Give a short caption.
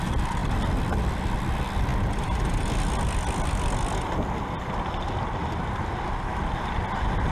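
Wind rushing over the microphone of a camera carried on a road bike at race speed, mixed with tyre noise on asphalt.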